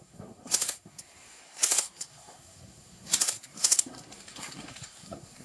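Airsoft rifle firing five short bursts of rapid, sharp clicking shots, spaced about a second or two apart.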